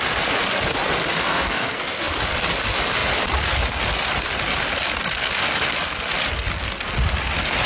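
Large plastic sheet rustling and crackling as it is dragged and spread over a frame of bent sticks, with low gusts of wind buffeting the microphone and a brief thump near the end.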